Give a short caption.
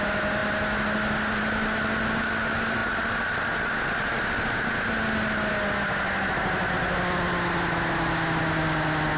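A junior dragster's single-cylinder engine runs.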